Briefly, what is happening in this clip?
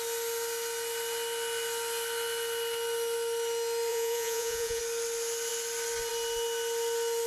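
Homemade blower built from an old vacuum cleaner motor running steadily with a constant high whine, air rushing out of its plastic-bottle nozzle.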